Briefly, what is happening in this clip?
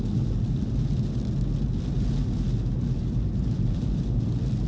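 Steady low rumble of a car driving on a wet road, heard inside the cabin: tyre and road noise mixed with the engine.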